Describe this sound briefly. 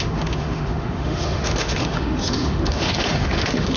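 Soft footsteps and scuffing over grass and paving.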